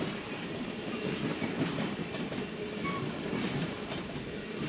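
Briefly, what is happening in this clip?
Amtrak Auto Train passing at speed.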